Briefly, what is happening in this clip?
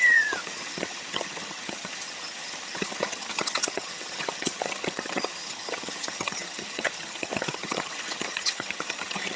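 Steady hiss of rain falling on grass and leaves.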